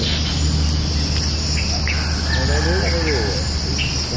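Steady high-pitched chorus of forest insects, with a few short, faint bird notes in the middle and near the end.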